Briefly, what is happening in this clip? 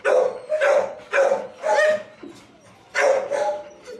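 Dogs barking in a shelter's hard-walled kennel room, the barks ringing off the walls.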